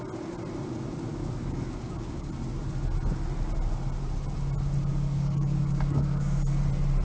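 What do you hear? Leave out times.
Car engine and road noise heard from inside the cabin through a windshield dashcam's microphone: a steady low rumble.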